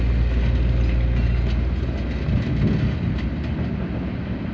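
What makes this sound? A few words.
machinery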